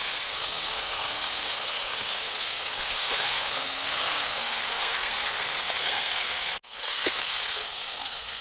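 Whole turmeric-coated fish dropped into hot oil in an iron kadai, setting off a loud, steady sizzle of frying that starts suddenly. The sizzle cuts out about six seconds in and comes straight back.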